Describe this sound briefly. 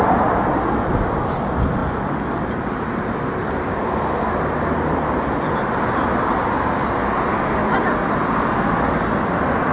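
Steady city street noise: traffic and people's voices in the background.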